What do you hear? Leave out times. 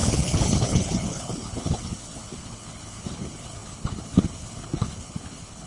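Motorcycle riding at highway speed heard from a bike-mounted camera.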